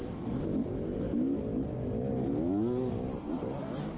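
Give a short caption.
Beta enduro motorcycle engine revving hard and dropping off again and again as the rider works the throttle through the turns.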